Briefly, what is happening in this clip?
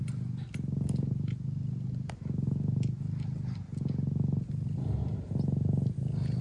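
Thai (traditional Siamese) mother cat purring hard while nursing her newborn kittens.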